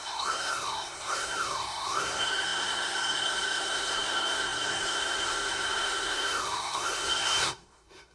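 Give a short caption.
DeWalt DCD999 cordless hammer drill driving a 10 by 300 mm full-threaded screw into thick wood in first gear. The motor's pitch rises and falls a few times.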